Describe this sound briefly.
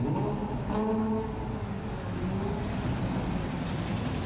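Cars, among them a Dodge Charger, driving slowly past with a steady engine rumble.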